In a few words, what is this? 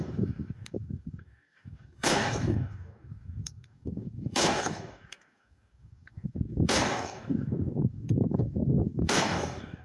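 rifle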